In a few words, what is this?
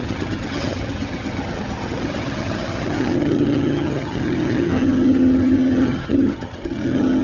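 dirt bike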